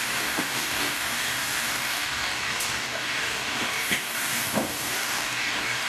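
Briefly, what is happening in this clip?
Hands handling and pressing leather and rubber patch pieces onto a worn boot insole: soft scuffs and small taps over a steady hiss.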